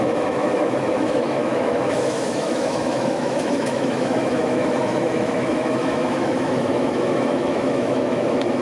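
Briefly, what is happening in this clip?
Steady background din: a continuous rumbling noise with faint voices mixed in, drowning out the quiet handling of the samosa filling.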